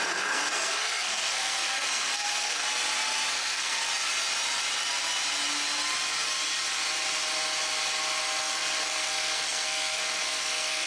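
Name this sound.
spindle carver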